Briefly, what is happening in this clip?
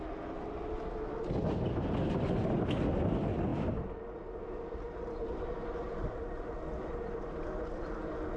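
Sondors Madmods electric bike riding at speed, its motor giving a steady whine over wind and tyre noise.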